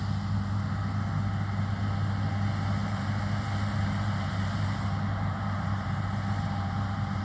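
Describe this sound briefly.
A heavy engine running steadily.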